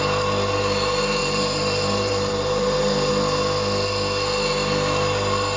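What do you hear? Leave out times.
Bench grinder running steadily while the edge of a scissor blade is ground on its stone wheel: an even motor sound with several fixed tones and a hiss of grinding, unchanging throughout.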